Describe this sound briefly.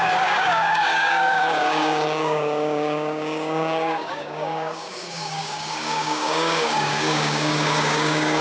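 A small hatchback hill-climb race car's engine is pulled hard uphill: its pitch climbs through each gear and falls back at every upshift.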